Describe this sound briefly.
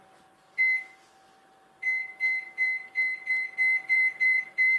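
Microwave oven door shut with a single thud.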